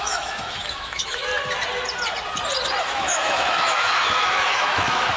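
Basketball being dribbled on a hardwood court under the steady hum of an arena crowd. The crowd noise swells over the last couple of seconds.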